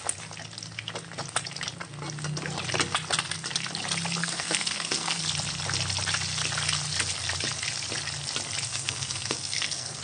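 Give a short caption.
An egg frying in hot oil in a wok: a steady sizzle with a dense crackle of spitting oil, and a spatula moving in the pan at times.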